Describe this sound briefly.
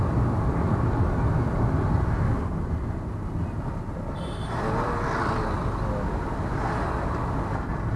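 A vehicle driving along a road.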